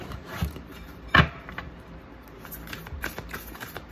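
Oracle cards being handled, drawn from the deck and laid on a desk: a scatter of short clicks and taps, the sharpest about one and a half seconds in.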